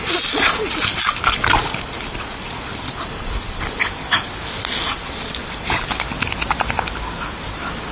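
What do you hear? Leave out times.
A Staffordshire bull terrier lunging and snapping at the jet of water from a garden hose, with irregular bursts of splashing and breath noise.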